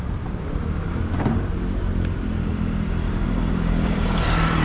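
An engine running steadily, getting louder towards the end.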